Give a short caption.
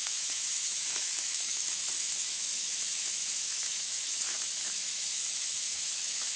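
Hot oil sizzling steadily as battered chicken wings and okra deep-fry in a wok, with a few light clicks of metal utensils.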